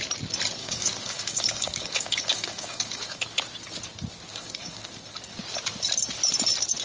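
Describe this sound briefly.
Horse's hooves beating a steady trot on dry turf and dirt.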